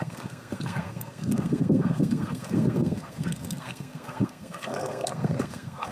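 A Siberian husky and a Vizsla growling at each other while play-fighting, in rough bursts that are loudest about one and a half to three seconds in, with a short higher-pitched sound near the end. It is play growling from both dogs, not a real fight.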